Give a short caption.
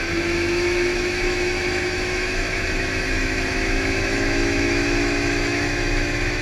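Mercury outboard motor driving a small boat at speed, with the hiss of wake and spray.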